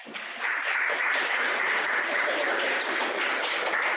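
Audience applause: many hands clapping, rising over the first second, then continuing steadily.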